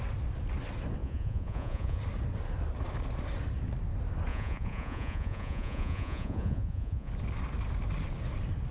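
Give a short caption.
Wind rumbling over a mountain bike rider's action camera at speed.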